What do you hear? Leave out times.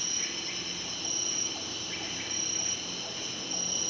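Rainforest insect chorus: several steady high-pitched drones at different pitches.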